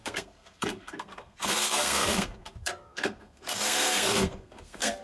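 Power drill running in two short bursts about a second apart, with clicks and knocks of handling around them.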